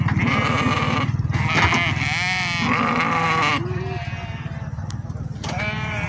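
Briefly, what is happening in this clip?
Sardi sheep bleating several times.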